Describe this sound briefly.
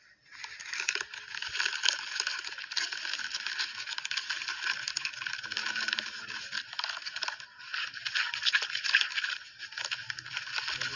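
Soft red dirt being squeezed and crumbled by hand under water, giving a dense wet crackling.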